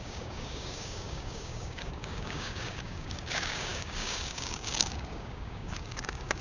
river Drava, Dvorjane - gravel walk, summer